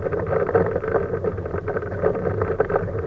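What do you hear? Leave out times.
Kuschall K-Series manual wheelchair with a Freewheel front-wheel attachment rolling along an asphalt road: steady rolling noise from the wheels on the road surface.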